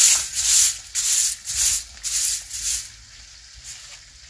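Footsteps crunching on rough, dry ground, about two steps a second, stopping about three seconds in.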